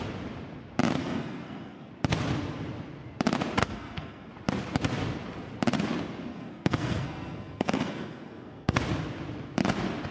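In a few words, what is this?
fireworks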